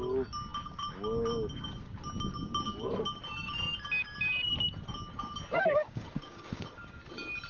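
Bird-dog collar bells ringing and jingling in irregular bursts as the dogs move through the brush.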